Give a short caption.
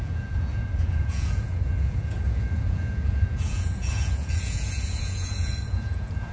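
CN freight train rolling past close by, a steady heavy rumble of wheels on rail with a thin, steady squeal of wheels against the rail above it.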